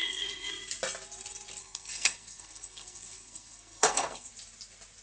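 Stainless-steel cooking pot and utensils clanking against each other and the counter, each clank followed by a short metallic ring, with the loudest clatter about three and a half seconds in. Onions frying in oil sizzle faintly and steadily underneath.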